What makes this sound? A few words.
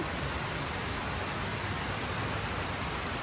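insects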